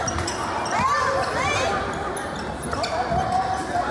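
Live basketball play on a gym court: a ball bouncing on the floor with a few sharp knocks, short high squeaks like sneakers on the court, and players' voices calling out in a large echoing gym.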